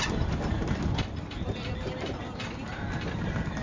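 Engine of a small tourist road train running steadily as it rolls along, with scattered clicks and rattles over the rumble.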